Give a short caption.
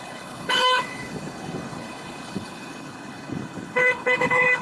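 Citroën DS3 car horns tooting as the convoy drives off.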